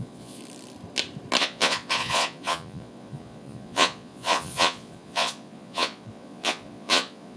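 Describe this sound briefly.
Sharp, irregular clicks and taps as a Bengal cat paws at a small black ball-shaped electric fan, over a steady hum.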